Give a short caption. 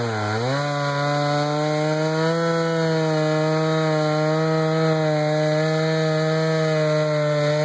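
Jonsered 2091 93 cc two-stroke chainsaw with a rip chain, mounted in a chainsaw mini mill and running at full throttle while ripping lengthwise through a pine cant.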